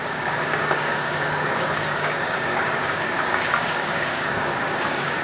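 Hot water running steadily from a bathroom tap onto a shaving brush in the sink, rinsing the lather out of it.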